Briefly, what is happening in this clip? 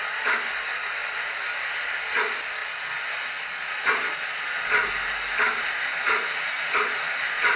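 Zimo sound decoder in a Bachmann 9F model locomotive playing a steam locomotive sound through a small Ice Cube speaker. A steady hiss of steam comes first.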